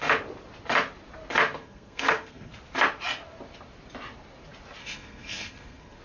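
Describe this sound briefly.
Kitchen knife chopping radish greens on a wooden cutting board.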